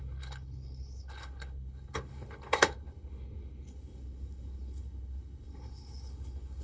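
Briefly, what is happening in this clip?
Birds chirping faintly over a steady low hum.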